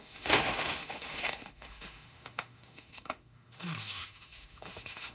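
Paper being handled, rustling and crinkling, loudest about half a second in.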